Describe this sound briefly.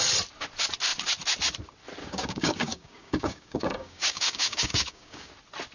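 Sandpaper rubbed by hand along a wooden edge in quick strokes.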